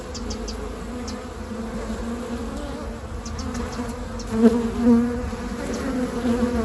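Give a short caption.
Honeybees buzzing at a hive entrance.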